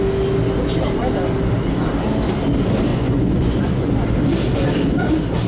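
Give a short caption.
Ride noise inside a 1982 Comet IIM passenger coach running at speed: a steady rumble of wheels on rail with a few faint clicks.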